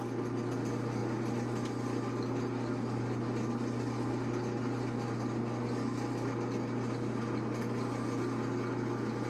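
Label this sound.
lathe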